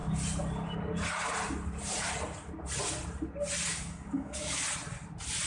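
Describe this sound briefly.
Hands rubbing and kneading a person's skin and clothing in a massage.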